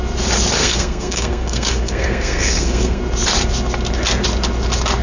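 Hands pressing and stretching pizza dough on parchment paper: scattered soft rustles of the paper and light taps of the fingers, over a faint low hum.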